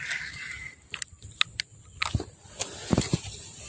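Irregular clicks and knocks, some with a dull thud, of a spinning rod and reel being handled right at the microphone.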